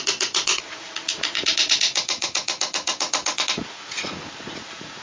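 Claw hammer driving nails into a pine board in rapid, even taps, about eight a second, each with a short ring. One run stops just under a second in; a longer run follows from about a second in until nearly four seconds, then only a few faint knocks of the boards being moved.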